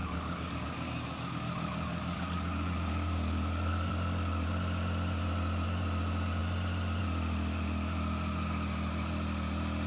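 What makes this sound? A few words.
motorcycle engine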